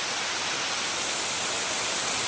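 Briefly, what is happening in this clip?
Rushing water.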